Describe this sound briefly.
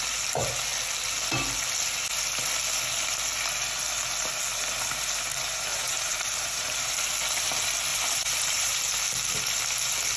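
Mutton pieces sizzling in oil in a non-stick pot, with a steady hiss throughout.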